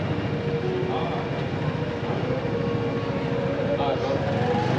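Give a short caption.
Street ambience with a small motor scooter's engine running as it rides along the street, under passers-by talking now and then.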